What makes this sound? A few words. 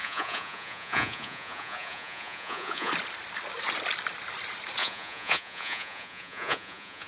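water splash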